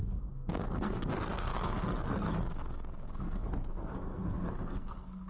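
Car collision heard through a dashcam's microphone: a sudden loud crash about a second in, followed by about four seconds of harsh, crackling noise that dies down near the end, leaving a steady low hum.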